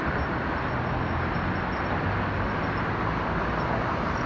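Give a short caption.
Boeing 777-300ER's GE90 turbofan engines running as a steady jet rumble while the airliner rolls out along the runway after landing.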